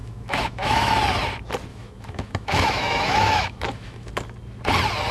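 Power nut driver with a socket spinning nuts down onto the bolts of a bolt solid plate conveyor belt splice, in three short runs whose whine wavers in pitch, with short clicks between runs. This is the first pass that brings the nuts down until the plates sit flat against the belt.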